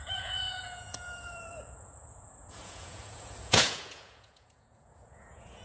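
A homemade blackpowder pistol fires a single loud shot about three and a half seconds in, after about a second of hissing.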